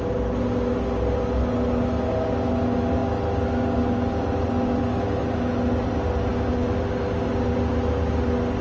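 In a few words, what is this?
diesel locomotive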